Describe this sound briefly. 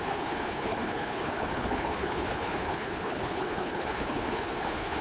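Shallow, rocky mountain stream rushing steadily over stones: an even, continuous hiss and splash of fast water.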